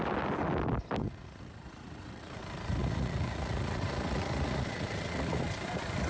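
Ride noise from a moving vehicle: wind buffeting the microphone over a low engine hum. The wind drops sharply about a second in, leaving the engine more audible, then builds again and is strongest near the end.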